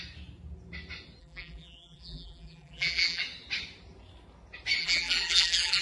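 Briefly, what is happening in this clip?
Hornbills calling.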